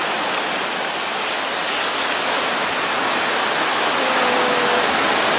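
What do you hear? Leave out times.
Surf breaking on a sandy beach.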